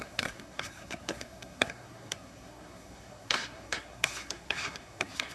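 Metal fork scraping and tapping against a plastic steamer basket and bowl while scraping food out: a scattering of short, light clicks and scrapes, irregularly spaced.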